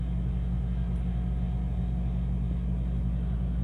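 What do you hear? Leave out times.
Steady low hum, even in level throughout.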